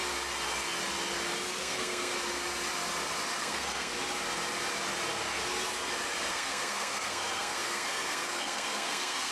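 Handheld hair dryer running steadily: a loud rush of air with a steady hum under it.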